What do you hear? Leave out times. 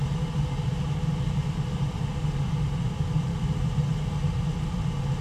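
Brooks Falls and the rapids below it rushing steadily, a constant deep wash of falling water with no breaks.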